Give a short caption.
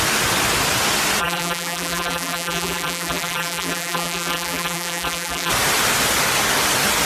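Heavy rain pouring down, a steady even hiss with no letup.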